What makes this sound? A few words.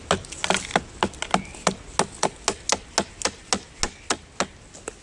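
hammer and chisel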